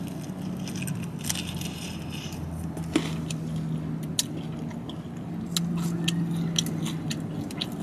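Chewing and crunching on extra-crispy fried chicken wings: scattered small crackles and clicks over a steady low hum.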